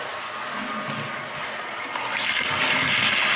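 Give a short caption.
Model train running on the layout track.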